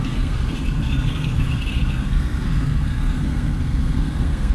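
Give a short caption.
Car cabin road noise: a steady low rumble of the engine and tyres while driving in traffic.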